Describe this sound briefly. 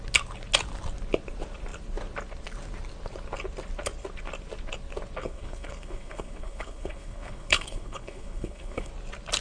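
Close-miked chewing and biting of a cold glass-noodle, vegetable and shrimp dish (yangjangpi). It comes as a dense, irregular run of wet mouth clicks, smacks and small crunches.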